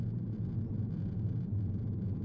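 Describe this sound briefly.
Steady, loud cabin roar of an Airbus A330-200 climbing after takeoff: engine thrust and rushing air heard from a seat by the wing, with a deep hum underneath.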